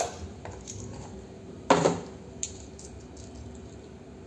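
Small metal objects, most likely coins, clinking: a few light clicks and one louder metallic clack about two seconds in.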